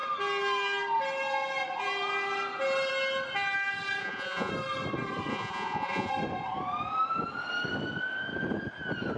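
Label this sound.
fire engine siren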